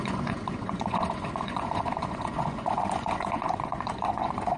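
Single-cup coffee maker brewing into a mug, hot coffee streaming and bubbling with a rapid, irregular crackle; it cuts off abruptly about four and a half seconds in.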